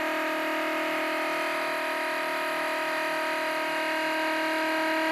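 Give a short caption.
Home-built Rodin-coil pulse motor running on battery power, its magnet rotor spinning inside the copper-wound toroid and making a steady whine of several tones.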